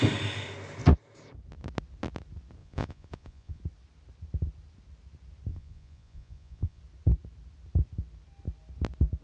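Passenger elevator car running with a steady low hum, with scattered light knocks throughout. A short rushing noise at the start ends in a sharp knock about half a second in.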